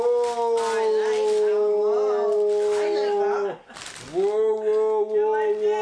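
A person's voice drawing out one long steady 'oooh' for about four seconds, breaking off briefly, then holding the same note again for about two seconds, a drawn-out cry of delight.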